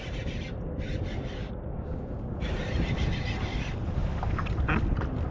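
Wind buffeting the action camera's microphone: a steady low rumble, with gusts of hiss that come and go every second or so.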